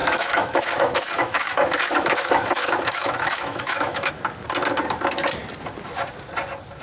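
Hand socket ratchet clicking in quick back-strokes, about three a second, as it backs out an oil drain plug; the clicking thins out about four seconds in as the plug frees up.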